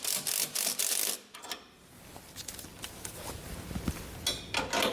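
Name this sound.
power ratchet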